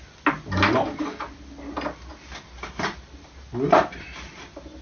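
Rummaging among tools and containers: a few separate knocks and clatters of hard objects being picked up and set down, the loudest about four seconds in.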